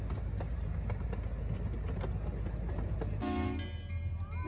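Miniature park train running, heard from an open passenger car: a steady low rumble of the wheels with a regular clicking over the rail joints. About three and a half seconds in the locomotive's horn sounds a long chord-like blast, and a second blast starts just before the end, as the train comes up to a railroad crossing.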